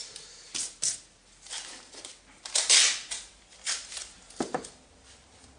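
Masking tape being pulled off its roll and torn: a series of short rasping rips about a second apart, the longest about two and a half seconds in.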